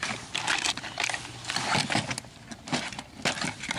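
Rummaging in a plastic ice-fishing tackle box: irregular clicks and clatter of plastic lure boxes being moved and small metal balancer lures rattling inside them.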